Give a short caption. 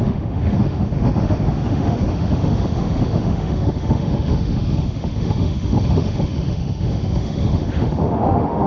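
Strong gusting wind battering the microphone, a heavy low rumble that surges and eases with gusts of about 25 mph.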